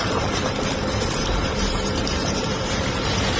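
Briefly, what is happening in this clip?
Light handling noises from a product box being handled: a few scattered soft taps and rustles over a steady background hiss.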